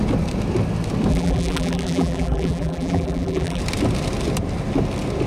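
Car tyres crunching and rumbling over a gravel road, heard from inside the cabin, with a few sharp ticks.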